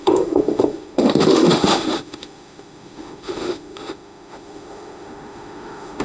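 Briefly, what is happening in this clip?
Short bursts of scraping and rustling.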